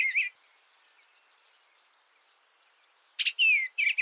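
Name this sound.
bird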